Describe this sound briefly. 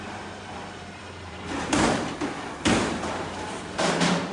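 Front-load garbage truck (CNG Peterbilt 520 with a McNeilus Contender body) working a steel dumpster.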